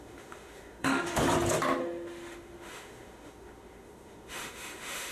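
A metal kitchen utensil knocks and clatters against the dough board with a brief ring, as if being picked up or set down for cutting the dough. Softer brushing sounds follow near the end.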